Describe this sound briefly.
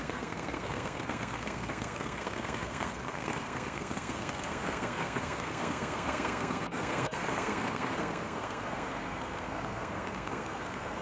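Black Cat Illuminati fountain firework burning with a steady hiss as it sprays sparks, with a few sharp pops along the way.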